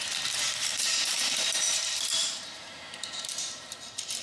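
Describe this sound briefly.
Close-miked paintbrush strokes on a window.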